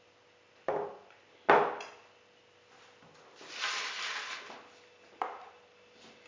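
Crockery knocking on a countertop: two sharp knocks under a second apart, then a rustle lasting about a second and one more short click.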